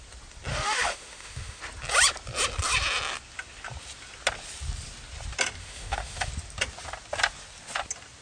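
Zipper on the cover of a roof-rack-mounted side awning being pulled open in a couple of long strokes, then scattered clicks and knocks of the awning frame as it is unrolled and set on its legs.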